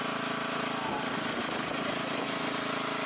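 Kubota four-row rice transplanter's small engine running steadily as the machine works through a flooded paddy, with scattered clicks and knocks from the machinery.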